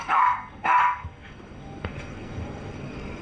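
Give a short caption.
A dog barking: a quick run of several barks.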